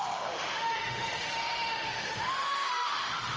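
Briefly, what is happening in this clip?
Gym-hall din of a volleyball rally: sneakers squeaking on the sport-court floor.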